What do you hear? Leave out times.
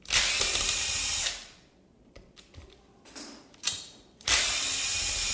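Cordless drill-driver with a Phillips bit backing screws out of a circular saw's motor housing.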